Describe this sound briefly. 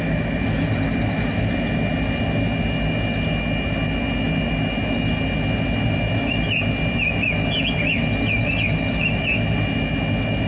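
Outdoor field ambience.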